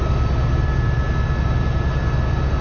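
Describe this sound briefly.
Helicopter cabin noise in level flight: a steady low drone of the rotor and engine, with a thin steady high whine over it.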